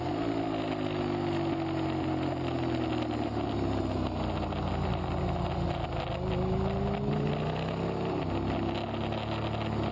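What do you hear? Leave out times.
Ducati 848 Evo's L-twin engine from on board at track speed.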